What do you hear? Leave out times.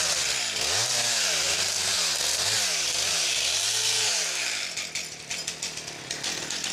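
Two-stroke chainsaw idling.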